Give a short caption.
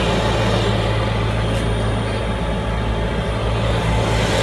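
Cheap 12V 5 kW diesel air heater running steadily in its shutdown cycle after being switched off: its fan keeps turning with an even hum, a fairly loud run-on that clears and cools the heater before it stops.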